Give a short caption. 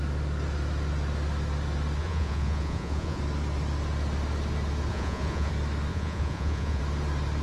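Single-engine light aircraft's piston engine and propeller running steadily in flight, heard from inside the cockpit.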